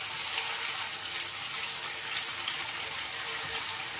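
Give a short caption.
Marinated, besan-coated soya chaap pieces deep-frying in hot oil in a kadhai.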